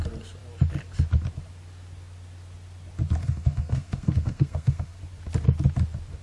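Computer keyboard being typed on in two bursts of key clicks, the second starting about three seconds in, over a steady low hum.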